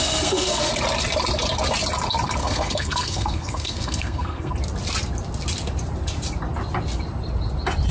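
Cooking oil heating in a large pan on an outdoor gas burner, hissing and crackling with scattered small pops as it heats toward smoking. A steady low rumble lies underneath, and there is a single low thump near the end.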